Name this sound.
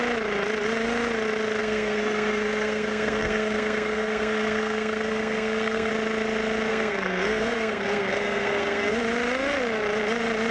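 RC car engine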